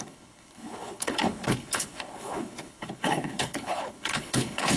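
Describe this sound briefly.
Irregular metallic clicks, clinks and rattles of brass 9mm cases and parts being handled at a Lee Classic Turret reloading press.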